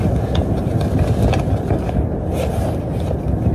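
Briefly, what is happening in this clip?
A steady low rumble of wind on the microphone, with light scrapes and ticks as bootlaces are pulled tight through the eyelets of tall lace-up boots.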